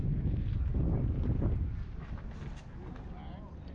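Wind buffeting the microphone, a low rumble that eases off in the second half.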